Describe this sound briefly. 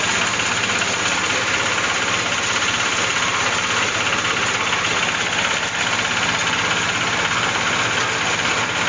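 Corn-husking machine running, driven by a small single-cylinder diesel engine: a steady engine drone with the spinning drum, without a break.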